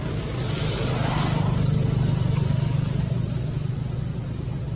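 A motor vehicle engine running with a steady low hum, swelling as it passes about two seconds in and then fading.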